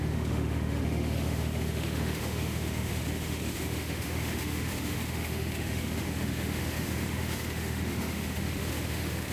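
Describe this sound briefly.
IMT 533 tractor's three-cylinder diesel engine running steadily under load, driving a PTO mulcher that shreds dry corn stalks. The level holds even throughout.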